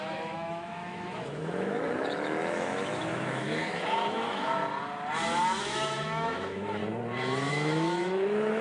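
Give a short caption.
Several supercars, a Ferrari F430 V8 among them, accelerating hard one after another, each engine revving up steeply and dropping in pitch at quick upshifts, over and over.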